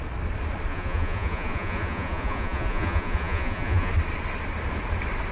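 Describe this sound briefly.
Fast whitewater river rushing steadily around an inflatable kayak, heard from the kayak's bow, with a low rumble beneath it.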